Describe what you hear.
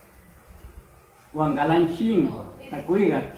Speech > Solo speech
Poeta recitando en Nahuat El Salvador
Vocal sound of a Nahuat poet reciting both in nahuat and Spanish. Recorded in the culture house of Santo Domingo de Guzman / Witzapan, El Salvador.
Voice, domingo, central, de, santo, america, recording, el, field, nahuat, indigenous, guzman, salvador